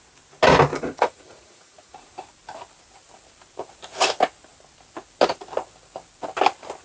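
Aluminium foil food trays being handled on a wooden worktop: scattered soft crinkles and taps, with one sharper knock about half a second in.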